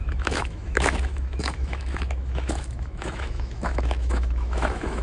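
Footsteps crunching on gravel, roughly two steps a second, over a steady low rumble.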